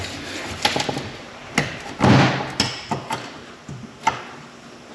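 Metal clicks and taps of pliers working inside the steel clutch drum of a transfer case, with one louder clank a little over two seconds in.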